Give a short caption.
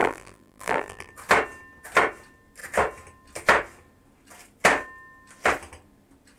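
Kitchen knife chopping a red bell pepper into strips on a wooden cutting board.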